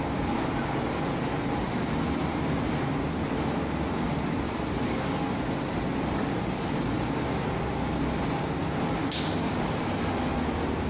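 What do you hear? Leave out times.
Steady background hum and hiss.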